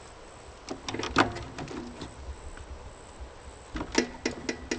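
Clicks and creaks from cables and the sheet-metal box of an outdoor electrical panel being handled. They come in two short clusters, about a second in and again about four seconds in. A steady high insect drone runs underneath.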